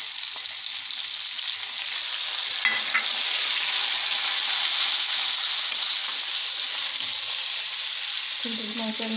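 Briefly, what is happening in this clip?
Meatballs, potatoes and peppers sizzling in hot oil in a steel frying pan.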